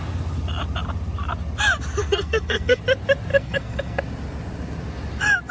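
Chevrolet C1500 pickup's engine idling with a low steady rumble. Over it, from about half a second in, come a quick run of short honking bird calls, roughly three or four a second, and a few more rising-and-falling calls near the end.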